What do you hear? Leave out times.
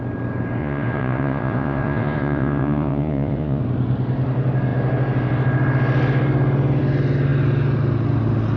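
Hawker Hurricane Mk.I's Rolls-Royce Merlin V12 engine and propeller passing loud and low.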